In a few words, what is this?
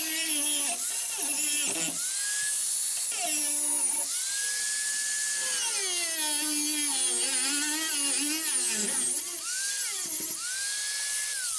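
angle grinder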